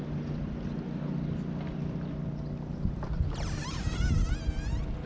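Steady low hum from the bass boat, with a high warbling, wavering sound for about a second and a half near the end.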